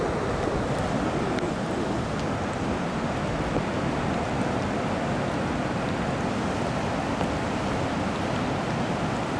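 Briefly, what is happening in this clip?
A small creek in flash flood after heavy downpours, its fast-moving brown floodwater rushing in a steady, unbroken wash of noise.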